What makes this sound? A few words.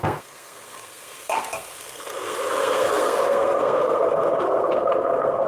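pouring liquid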